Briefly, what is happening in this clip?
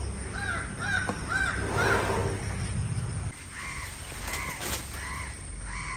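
Birds calling outdoors.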